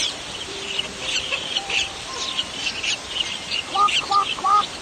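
Nestling birds calling in a nesting colony: a steady stream of short, high chirps, with three louder two-note calls in quick succession a little before the end.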